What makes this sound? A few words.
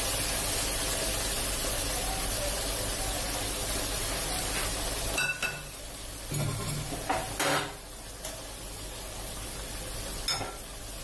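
wok cooking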